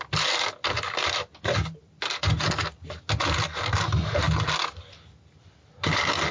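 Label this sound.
LEGO bricks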